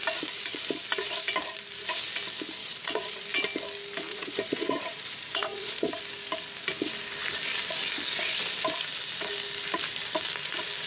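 Garlic, onion, ginger and black pepper sizzling in oil in a large metal stockpot while a wooden ladle stirs them, scraping and knocking against the pot. This is the sauté of the aromatics at the start of a soup.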